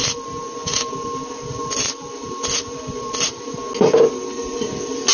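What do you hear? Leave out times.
Stick welder striking a series of short tack welds on sheet steel.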